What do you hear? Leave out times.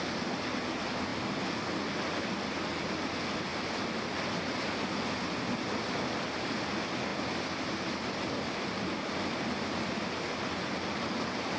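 Small boat under way: a steady, loud rush of wind on the microphone and water along the hull, with the boat's motor running underneath.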